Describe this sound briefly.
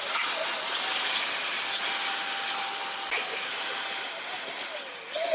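Electric handheld air blower running, blowing dust out of an old voltage stabilizer's open casing: a steady airy hiss with a faint wavering whine and scattered small rustles and ticks.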